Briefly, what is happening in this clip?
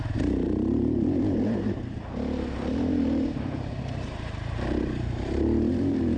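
Dirt bike engine riding a trail.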